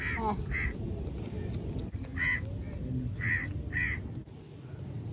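A bird calling repeatedly: five short, harsh calls in two bunches, over a steady low background rush.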